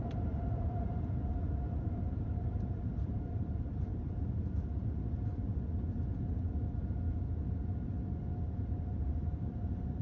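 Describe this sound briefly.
Boeing 787-9's General Electric GEnx-1B turbofan engines heard from inside the cabin beside the wing. A steady rumble while taxiing.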